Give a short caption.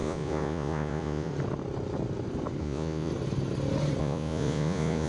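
Motorcycle engine running under way.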